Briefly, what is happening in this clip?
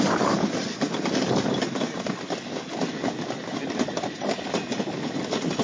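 Summer bobsled rolling down a stainless steel trough track.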